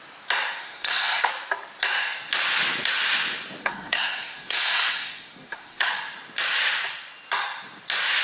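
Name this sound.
hammer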